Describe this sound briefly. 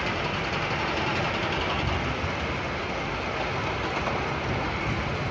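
Roller coaster train rumbling along its steel track: a steady rushing rumble.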